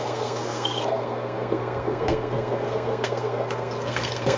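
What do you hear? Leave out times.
Tap water running into a sink.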